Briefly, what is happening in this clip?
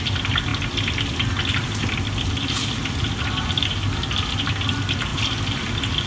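Steady rumble and hiss of a commercial gas wok range, with sauce simmering and bubbling in the woks. An occasional sharp clank of metal.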